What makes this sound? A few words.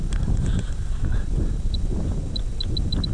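RC transmitter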